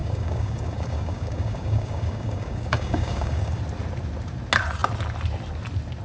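Large stainless steel pot of chicken soup boiling on a gas stove, a steady low bubbling rumble. A metal ladle knocks against the pot a couple of times as the soup is stirred.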